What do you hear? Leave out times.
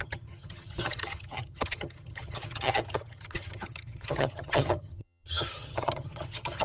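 A knife hacking and sawing at rubber hoses and wiring in a car's engine bay, a dense run of irregular clicks, knocks and scrapes with phone-handling noise over a steady low rumble.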